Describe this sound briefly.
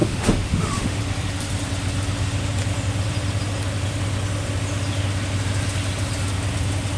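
Pickup truck's engine running at a steady low hum as it creeps slowly through floodwater, its pitch unchanging.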